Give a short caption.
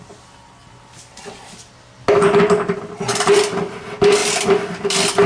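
Ratchet wrench with a 1.5-inch element socket clicking in several bursts of rapid clicks, with a ringing metallic note, as the lower heating element of an electric water heater is unscrewed. A few single metal knocks fall between the bursts.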